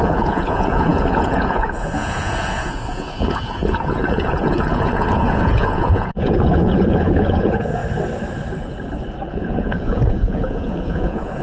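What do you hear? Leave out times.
Scuba diver's breathing through a regulator, heard underwater: a continuous bubbling rush.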